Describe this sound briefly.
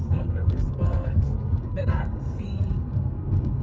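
Steady low road and engine rumble inside the cabin of a moving car at highway speed.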